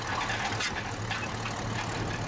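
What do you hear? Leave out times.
Big diesel tractor engine running steadily while pulling a disc harrow and tyre roller.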